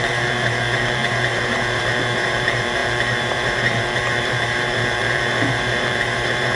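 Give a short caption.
KitchenAid Classic tilt-head stand mixer switching on and running steadily, its paddle beating thick cream-cheese cheesecake batter: a motor-and-gear whine over a low hum.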